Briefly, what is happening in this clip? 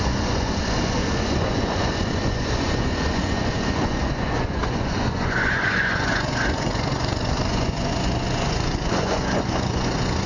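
Onboard sound of a go-kart racing: its small engine runs hard, the pitch rising and falling as it accelerates and lifts through the corners, over a heavy low rumble.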